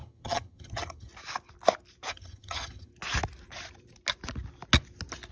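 Hand-handling of a push-button spincast fishing reel: an irregular string of clicks, scrapes and rustles, a few a second, as the reel is worked and twisted in the hand.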